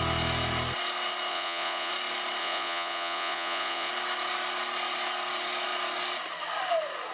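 Mini metal lathe running, with a turning tool cutting across the face of a steel cam disc. Near the end the motor is switched off and its pitch falls as the spindle spins down, leaving a faint hum.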